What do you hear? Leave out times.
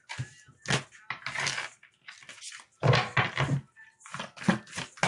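A deck of tarot cards being shuffled by hand: a fast, irregular run of card slaps and riffles.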